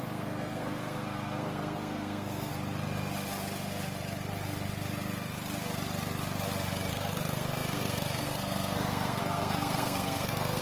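Honda walk-behind lawn mower's air-cooled four-stroke engine running steadily while it is pushed across the lawn cutting grass.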